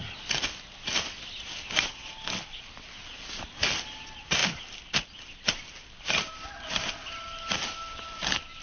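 Hand sickle slashing through dry weed stalks, each cut a sharp swish with rustling and snapping of the dead stems, repeated irregularly about once a second as the patch is cleared by hand.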